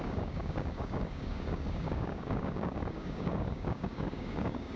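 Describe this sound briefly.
Wind buffeting the microphone at riding speed, over the steady engine and tyre noise of a motorbike moving along a paved road.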